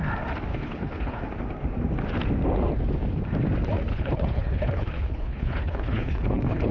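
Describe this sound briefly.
Wind rushing over the camera microphone and the constant rattle and clatter of a downhill mountain bike descending a wet, rough trail at speed, with knocks from the bike and tyres over the ground.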